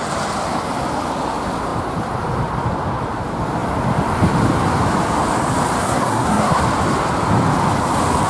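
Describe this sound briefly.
Road traffic on a wet road.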